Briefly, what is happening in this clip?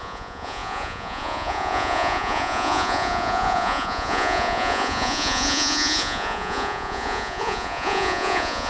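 Small nitro engine of an RC buggy running at high revs, its whine rising and falling again and again as the throttle is blipped and released.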